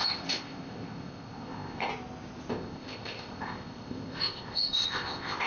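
An electric heat-treating oven being set: a few light clicks from its controls, with short high tones near the start and again near the end, over a faint steady hum.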